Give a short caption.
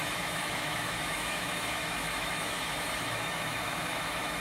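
Hot-air rework gun blowing steadily, a constant airy hiss, while heating a chip on a router circuit board to desolder it.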